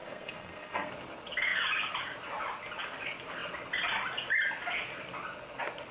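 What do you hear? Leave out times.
Cockatiel cracking and husking millet seeds off a millet spray with its beak, a quick irregular crackle of small clicks, with a few short squawks or chirps.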